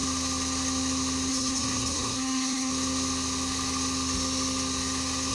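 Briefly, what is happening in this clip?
CNC-converted mini mill contour-milling quarter-inch steel plate under flood coolant: a steady motor whine over a hiss of cutting and coolant.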